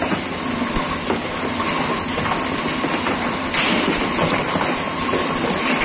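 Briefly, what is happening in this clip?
A Correa Norma MGT milling-turning machine heavy-turning a large CK45 steel ring, the tool taking an 8 mm deep cut at 0.4 mm per revolution. Steady hissing cutting noise with a high ring and a faint steady tone, plus scattered small ticks as chips fly off.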